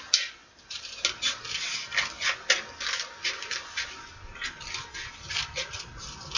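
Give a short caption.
Scissors cutting paper in irregular runs of crisp snips, with paper rustling between them and brief pauses.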